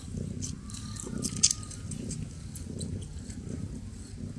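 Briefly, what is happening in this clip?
Cat purring close up, a low purr that swells and fades in a steady rhythm, with scattered sharp wet clicks of a kitten suckling at its mother's teats.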